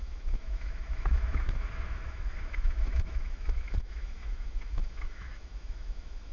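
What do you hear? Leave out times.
Downhill mountain bike ridden fast down a rocky dirt trail: wind rumbling on the helmet-mounted microphone over steady tyre noise on dirt and loose stones.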